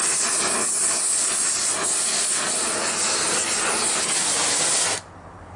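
Oxy-acetylene torch flame hissing loudly and steadily, then cutting off abruptly about five seconds in, leaving only a faint low hum.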